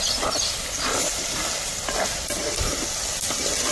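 Onion, tomato and spice masala sizzling in a clay pot over a wood fire while a wooden spatula stirs it, with soft scraping against the pot and a couple of sharp clicks.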